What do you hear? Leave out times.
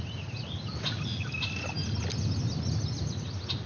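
Outdoor ambience: several birds chirping and singing in quick, repeated calls over a steady low background noise, with a few sharp clicks.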